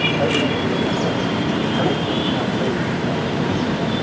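Outdoor background: a low murmur of voices over a steady hum of traffic, with a few thin high chirps near the start and again around the middle.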